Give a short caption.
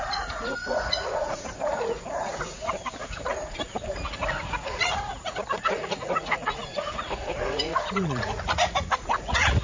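A flock of free-range chickens clucking.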